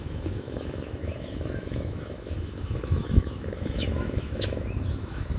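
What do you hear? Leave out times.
Domestic cat purring close to the microphone while being stroked.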